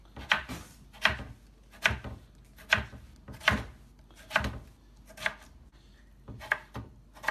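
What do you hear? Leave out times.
Kitchen knife slicing tomatoes on a wooden chopping board.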